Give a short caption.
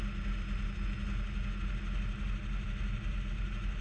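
Bell 206A JetRanger helicopter in flight, heard from inside the cabin: the steady, fast beat of the two-bladed main rotor under a thin, steady high whine from the turbine engine.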